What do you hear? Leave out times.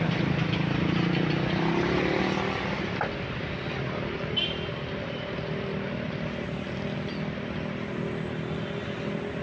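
Road traffic running by.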